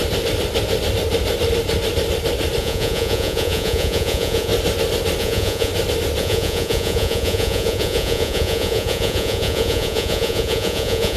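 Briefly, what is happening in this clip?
Miniature ride-on railway locomotive running steadily along the track: an even engine drone over a low rumble from the wheels on the rails.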